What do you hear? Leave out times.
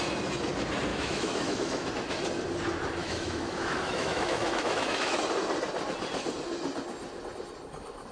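Union Pacific double-stack container freight train rolling past, its wheels clattering over the rail joints.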